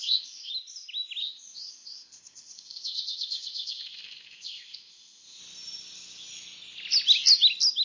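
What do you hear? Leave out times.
Several birds chirping and singing.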